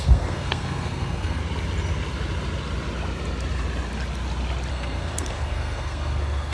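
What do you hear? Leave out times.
Water sloshing close to the microphone, a low burble with a few sharp splashes, as a wild brown trout is released into the stream.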